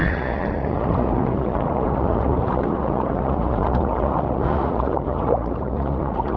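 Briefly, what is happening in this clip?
Sea water sloshing and splashing against a camera held at the surface while a bodyboarder paddles, with wind on the microphone. The sound is a steady rushing wash.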